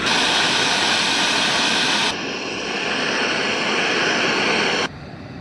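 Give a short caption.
Jetboil backpacking stove being lit.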